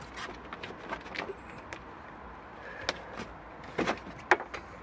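Outer insulation sheath of a multi-core towbar wiring cable being bent and worked by hand until it splits along scored lines and is pulled off, giving scattered crackles and rustles with a few sharp clicks, the sharpest about three seconds in and two more around four seconds in.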